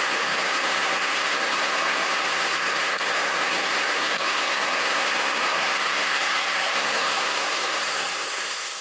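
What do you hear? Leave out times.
Air compressor running steadily.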